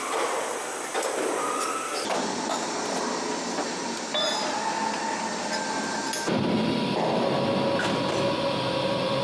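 Scattered metallic clicks and knocks from hands and a tool working on the knife shaft of a metal slitting machine, over a steady factory hum. About six and a half seconds in, a fuller, lower machine hum sets in.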